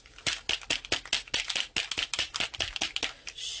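A small bottle of pearl alcohol ink being shaken, the mixing ball inside rattling as a quick run of clicks, about six a second, that stops shortly before the end.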